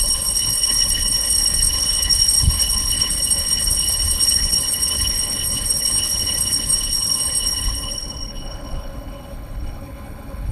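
Altar bells rung at the elevation of the consecrated host, marking the consecration: a bright, steady ringing of several high tones that starts abruptly and stops about eight seconds in.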